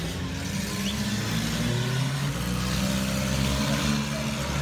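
Engines of several compact demolition-derby cars running and revving together, their pitch rising and falling as they accelerate and back off.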